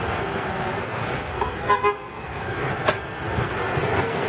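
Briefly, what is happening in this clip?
MTA city bus driving past close by and pulling away, its engine running under steady road noise.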